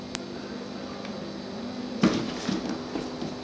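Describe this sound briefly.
Steady low hum with a few faint clicks.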